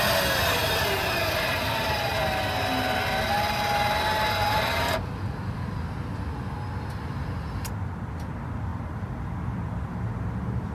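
Mighty Mule dual gate opener's electric arm motors running with a whine that slowly shifts in pitch as the gates open, cutting off abruptly about four and a half seconds in as the gates reach the end of their travel.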